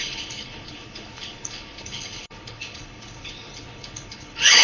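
Wire whisk stirring cake batter in a glass bowl, its tines ticking faintly and repeatedly against the glass. A much louder clatter with a short ring comes near the end.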